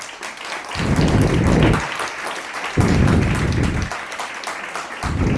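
Audience applauding at the end of a talk, a steady patter of many hands clapping, with three dull low rumbles underneath.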